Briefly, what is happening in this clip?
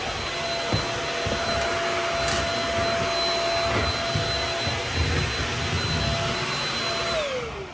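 Stick vacuum running on a hardwood floor, its motor giving a steady whine.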